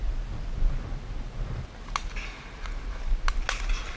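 Shotgun shots some way off: one crack with a short echo about halfway through, then two in quick succession near the end. A low rumble comes before them.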